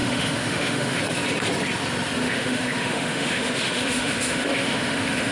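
Steady watery hiss from a pot of just-cooked, leaf-wrapped zongzi, with small wet clicks and rustles as fingers pull at the cotton strings and bamboo leaves.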